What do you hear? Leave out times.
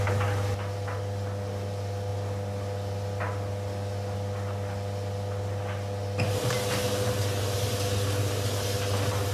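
Bosch Classixx Maxx 2200 W tumble dryer running: a steady motor hum with a constant whining tone as the drum turns.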